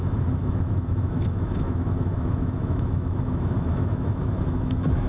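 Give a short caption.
Steady road and engine noise inside the cabin of a car moving at highway speed, a continuous low rumble.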